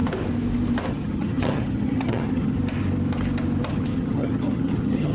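A 5-kilo sledgehammer repeatedly striking a rally car's dented body panels, beating out crash damage in an emergency repair, roughly one blow every half second to second. A steady low machine hum runs beneath from about halfway through.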